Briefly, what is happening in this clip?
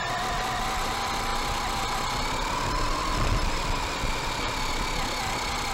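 RC buggy's electric drive motor and gears whining as it drives over grass, the pitch rising and falling with its speed.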